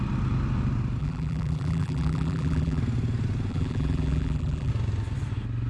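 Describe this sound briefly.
ATV engine running steadily on the move.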